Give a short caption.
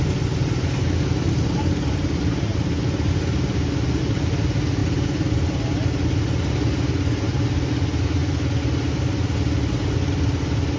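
A vehicle engine running steadily at an even speed, with no revving.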